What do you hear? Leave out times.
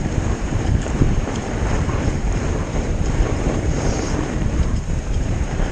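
Wind buffeting the microphone of a camera on a moving fat bike, over the steady rumble of the bike rolling along a snowy trail.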